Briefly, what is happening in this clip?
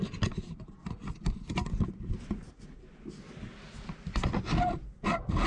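Close rustling and rubbing of clothes against the microphone as a handheld camera is shifted about.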